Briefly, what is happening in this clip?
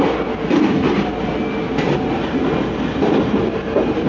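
Meitetsu 4000 series electric train running at speed, heard from inside the car: a steady rumble of wheels on rail with a constant hum and frequent clicks from the rails.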